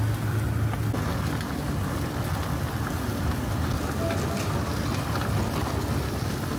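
Chicken yakitori skewers sizzling on a stall grill: a steady hissing sizzle with a few faint crackles now and then.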